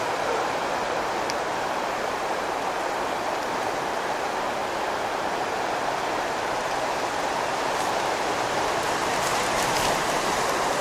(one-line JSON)
{"title": "Nida, Lithuania, workshop leftovers", "date": "2018-06-21 18:25:00", "description": "stop tape in the wind", "latitude": "55.30", "longitude": "20.99", "altitude": "22", "timezone": "Europe/Vilnius"}